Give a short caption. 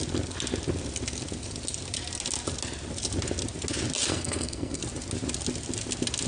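Crackling fire: irregular sharp pops and snaps over a steady low rush.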